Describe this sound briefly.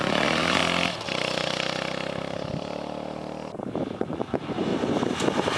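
Single-cylinder dual-sport motorcycle engines running in a string of short cuts.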